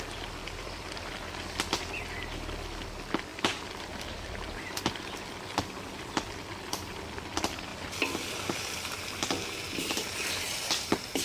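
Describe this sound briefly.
Chicken pieces sizzling as they fry in a large steel wok over a wood fire: a steady hiss with frequent sharp clicks and crackles, stirred with a wooden spoon.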